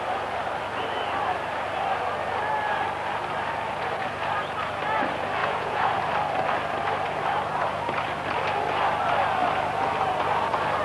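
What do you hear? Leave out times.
Football stadium crowd noise: a steady murmur of many spectators with scattered shouts, on an old match recording.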